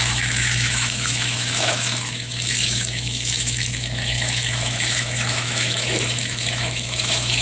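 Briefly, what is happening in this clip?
Salted dongchimi broth being poured slowly and faintly from a plastic container into a plastic tub of vegetables, tipped gently to keep it from splashing.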